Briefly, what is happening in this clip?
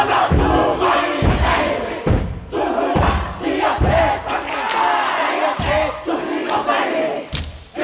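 Kapa haka group performing a haka.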